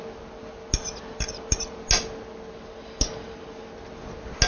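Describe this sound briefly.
Metal spoon clinking and scraping against a nonstick skillet while gravy is spooned over meat patties, in scattered taps.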